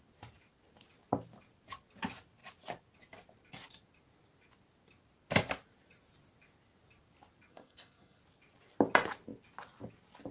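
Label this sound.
spoon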